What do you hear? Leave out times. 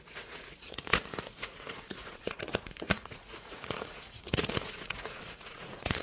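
Dyed gym chalk crumbling and crunching as it is crushed, a dense run of crackling crunches with many sharp snaps.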